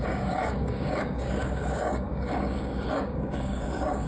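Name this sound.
drawing compass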